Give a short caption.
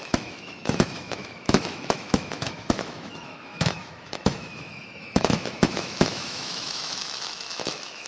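Aerial fireworks going off in quick succession, with many sharp bangs and cracks.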